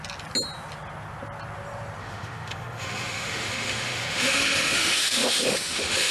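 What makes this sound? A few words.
drill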